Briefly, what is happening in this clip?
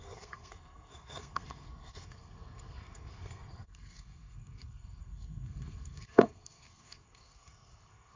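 Sharp wooden knocks.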